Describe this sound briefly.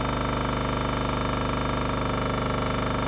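Kohler single-cylinder diesel engine running at high speed under dyno load on biodiesel.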